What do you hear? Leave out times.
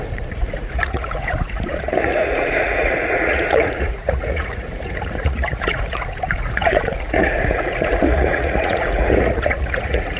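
Underwater sound picked up by a chest-mounted GoPro in its housing.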